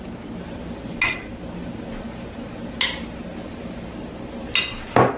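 A spoon clinking against glass cookware while sauce is spread over a meatloaf: four short, sharp clinks, two of them close together near the end, the last one duller and louder.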